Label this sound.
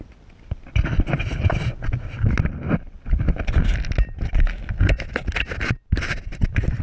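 paddlewheel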